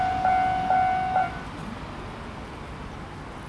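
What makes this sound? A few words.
train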